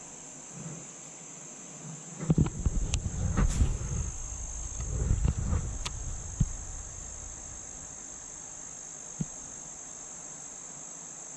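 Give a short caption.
Insects buzzing in a steady high drone throughout.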